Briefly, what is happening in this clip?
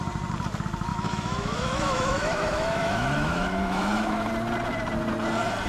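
Sur Ron X electric dirt bike's motor whining under a steady low rumble.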